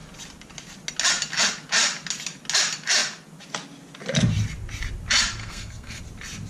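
Threaded metal barrel shroud of a Panzer AR12 Pro shotgun being unscrewed by hand in short twists, giving a series of brief metal-on-metal scrapes against its self-locking detents. A low thump of the gun being handled comes about four seconds in.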